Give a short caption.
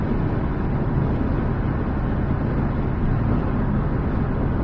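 Steady road and wind noise of a car driving on a freeway.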